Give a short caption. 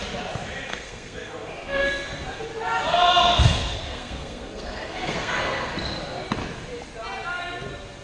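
Rubber dodgeballs bouncing on a wooden gym floor: a handful of separate low thuds that echo in the large hall, with players' voices in the background.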